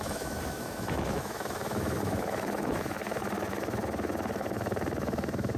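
Helicopter taking off and climbing overhead, its rotor beating in a fast, even chop that grows a little louder about halfway through.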